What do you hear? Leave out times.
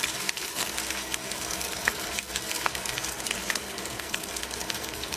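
Chicken wings frying in oil in a stainless steel pan, sizzling with a steady, dense crackle as the skin browns.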